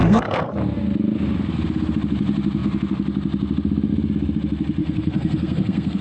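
KTM Duke motorcycles' single-cylinder engines idling, a steady pulsing sound.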